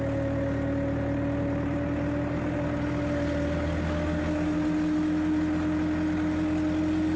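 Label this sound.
tractor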